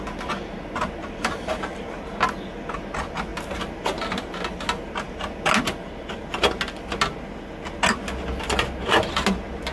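Hand tin snips cutting thin sheet metal, an irregular run of crisp clicks and snaps as the jaws close bite by bite, with two louder snaps, about halfway through and near the end.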